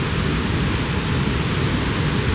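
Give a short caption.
A steady, even hiss that does not change.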